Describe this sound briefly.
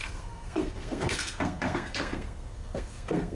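Irregular clicks, knocks and rattles of hands working the plastic side panel and housing of a small two-stroke generator loose, with a few sharper knocks in the later part.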